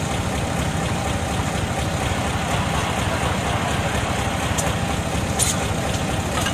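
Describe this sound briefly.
Isuzu Erga city bus on the move: a steady low engine and road rumble.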